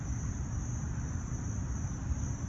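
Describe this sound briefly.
Steady high-pitched trill of a night insect chorus, over a constant low rumble.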